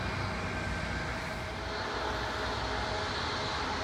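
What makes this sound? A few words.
jet engine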